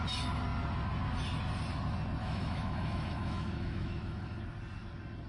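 Union Pacific diesel locomotive and its train of empty aggregate cars running past and pulling away, the low engine drone and wheel noise fading steadily as the train recedes.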